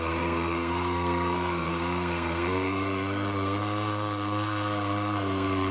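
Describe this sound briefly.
Two-stroke chainsaw mounted on a homemade portable sawmill, running at high revs while ripping a log lengthwise into lumber.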